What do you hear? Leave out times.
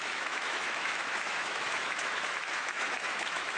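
Concert audience applauding steadily, a dense unbroken patter of many hands clapping.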